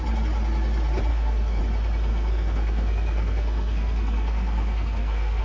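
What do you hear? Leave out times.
Diesel engine of a Shanghai Sich TB-series 4x4 farm tractor running steadily, with a heavy, even low rumble.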